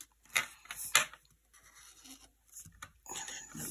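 A marker writing on a paper budget sheet: a few short scratchy strokes, the sharpest two about half a second apart. Near the end comes a louder rustle as the sheet is slid across the desk.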